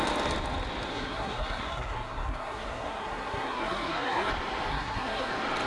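Boeing 777-300ER's twin GE90-115B turbofan engines running as the airliner rolls out on the runway after landing: a steady, loud jet engine noise with a faint whine in the middle.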